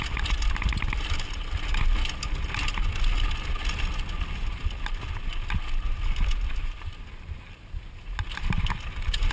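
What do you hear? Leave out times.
Mountain bike riding fast down a dirt singletrack: wind rumbling on the microphone, tyres crunching over dirt, and the bike's chain and frame rattling and knocking over bumps.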